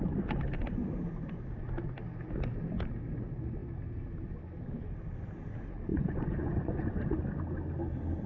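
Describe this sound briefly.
Underwater ambience picked up through a diving camera: a steady muffled rumble of water.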